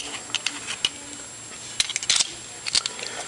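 Scattered small clicks and a brief scrape of metal parts being handled and fitted together, as a threaded attachment device is put onto a trigger-guard lock.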